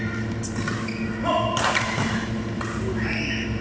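Badminton rally: sharp racket strikes on a shuttlecock, the loudest about one and a half seconds in, with brief squeaks of court shoes on the floor, in a large echoing hall.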